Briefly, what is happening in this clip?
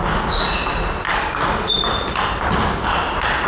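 Table tennis rally: the ball clicking sharply off the bats and the table in quick succession.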